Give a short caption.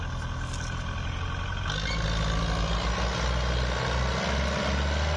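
Belarus tractor's diesel engine running hard under heavy load as it pulls a sugarcane-laden trolley stuck in soft ground.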